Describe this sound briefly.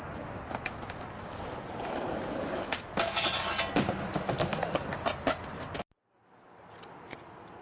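Skateboard rolling on rough concrete, with frequent sharp clacks as the board pops and lands.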